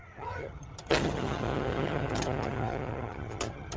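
Artillery fire: one loud blast about a second in, its noise trailing off slowly, with a few fainter cracks after it.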